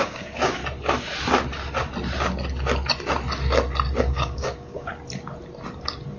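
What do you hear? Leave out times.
Close-miked chewing and biting of fried chicken and rice eaten by hand.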